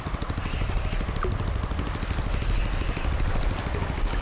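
An engine running steadily with a fast, even pulsing beat.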